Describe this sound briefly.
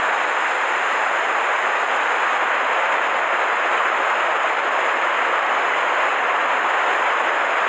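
Mountain stream rushing over boulders and a small cascade: a steady, unbroken rush of water.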